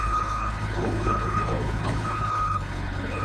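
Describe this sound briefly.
John Deere 310G backhoe loader's four-cylinder diesel engine running as the machine is driven, its revs rising and falling.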